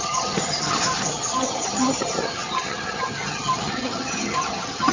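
Central African rainforest insect chorus: steady buzzing and chirping, with a run of short, even pips about three a second.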